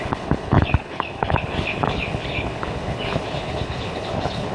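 Footsteps on a dirt path, a handful of sharp steps in the first two seconds, with small birds chirping in short repeated calls over the first half.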